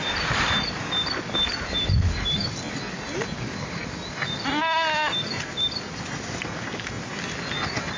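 A sheep bleats once about halfway through, a short, slightly wavering call, and the pasture is otherwise quiet. Faint high chirps repeat in the background.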